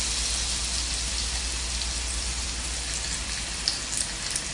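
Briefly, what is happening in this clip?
Batter-coated perilla leaves deep-frying in a small pan of hot oil.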